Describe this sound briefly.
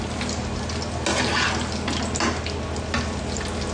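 Aubergine slices frying in shallow oil in a frying pan, a steady sizzle.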